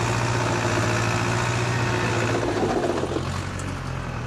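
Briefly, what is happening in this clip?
John Deere tractor engine running steadily under load while towing another tractor.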